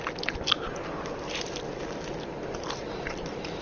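A person chewing a mouthful of sandwich right at the microphones: soft, fairly quiet chewing with scattered small wet clicks.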